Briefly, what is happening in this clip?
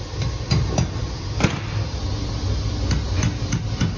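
About ten light, irregular metallic taps with a short ringing, from valve stem seals being tapped down onto the valve guides of an aluminium cylinder head with an installer drift.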